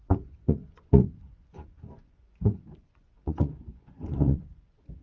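Several irregular hollow knocks and bumps against the small boat's wooden planking, with a softer scraping rub partway through.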